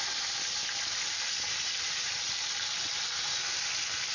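Broccoli florets frying in hot oil in a steel kadhai, a steady sizzling hiss with a few faint crackles. The oil has a little turmeric powder stirred in to keep it from spattering.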